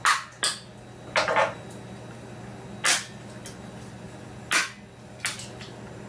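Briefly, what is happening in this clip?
Sharp plastic snaps and cracks as the snap-fit case of a DVD remote control is pried apart and its clips let go.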